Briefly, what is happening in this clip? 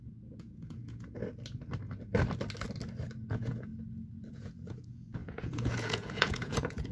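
Cardboard toy box being opened by hand.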